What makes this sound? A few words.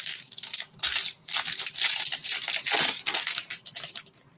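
card pack wrapper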